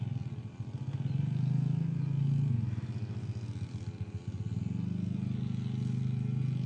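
Brush cutter engine running steadily, growing louder twice.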